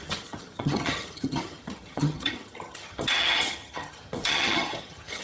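Fly press striking a hot steel bar held in its tooling: a few lighter knocks, then three loud metallic clanks about a second apart, each with a brief ring.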